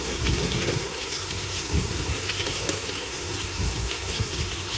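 Sliced onions and whole garam masala frying in oil in an open pan: a soft, steady sizzle with scattered small pops and crackles.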